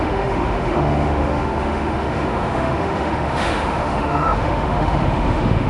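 Scania S-series truck's diesel engine running as the truck rolls slowly, with a brief hiss about three seconds in.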